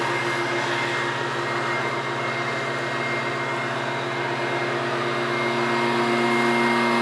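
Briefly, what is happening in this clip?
Leaf blower running steadily with its motor at a constant pitch and a rush of air.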